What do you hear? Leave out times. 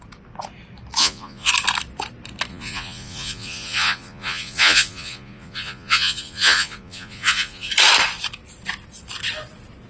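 Miniature plastic suitcase toys handled in a glass bowl.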